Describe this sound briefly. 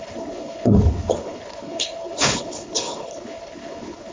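Scattered light clicks and a few soft knocks of plastic K'nex rods and connectors being handled and set down on a wooden table.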